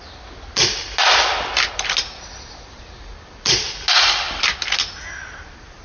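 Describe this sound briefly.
FX Dreamline .30 calibre PCP air rifle.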